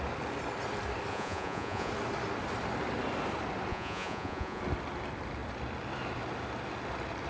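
A motorcycle running steadily at street speed, with wind and road noise on the bike-mounted microphone. There is a short knock about four and a half seconds in.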